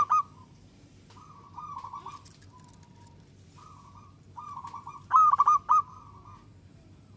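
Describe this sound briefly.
Zebra dove (perkutut) cooing.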